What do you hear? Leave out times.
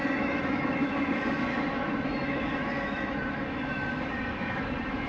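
Diesel locomotive engines of a freight train droning steadily as the train passes, an even, humming engine note over a rumble.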